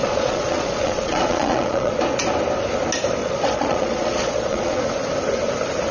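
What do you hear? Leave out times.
Bottle gourd leaves cooking in a metal kadai with a steady sizzling hiss.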